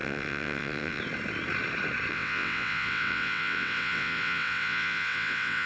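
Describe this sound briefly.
RC model Schlüter 1250 VL tractor running under load, its Benedini sound module playing a tractor engine sound through the model's speaker while it pulls a four-furrow plough through hard ground.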